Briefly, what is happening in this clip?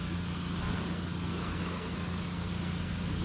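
High-pressure water spray from a self-service car wash wand, hissing steadily against a car's body as the foam is rinsed off, over a steady low hum.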